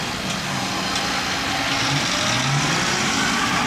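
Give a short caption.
Fendt 720 tractor's six-cylinder diesel engine running and getting louder as it draws closer.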